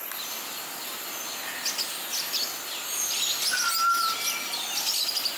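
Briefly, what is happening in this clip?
Aviary ambience.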